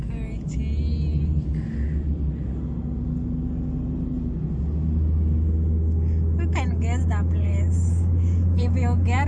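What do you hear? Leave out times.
Steady low rumble of road and engine noise inside a moving car's cabin.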